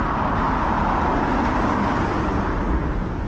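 Road traffic: a vehicle passing, its tyre and engine noise swelling and then fading away.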